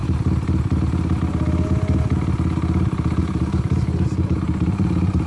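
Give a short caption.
Custom Honda DAX70 with a 108cc single-cylinder four-stroke engine running through an OVER Racing silencer, a steady, deep exhaust note.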